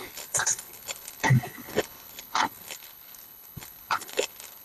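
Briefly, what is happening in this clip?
About ten short clicks and light knocks at irregular intervals, faint overall.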